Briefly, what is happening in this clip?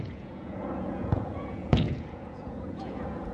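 Football being kicked, with sharp irregular thuds of the ball struck and hitting the pitch boards.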